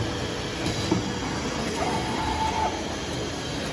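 Lithium battery electrode-stacking machine running: a steady mechanical din with a couple of clicks about a second in. A held whine starts about two seconds in and lasts just under a second; it comes back roughly every three seconds as the machine cycles.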